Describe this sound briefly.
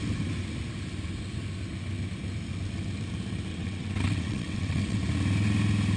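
Motorcycle engines running at parade pace, heard from the rider's helmet: the ridden bike's engine note swells and eases with the throttle, with other motorcycles close by.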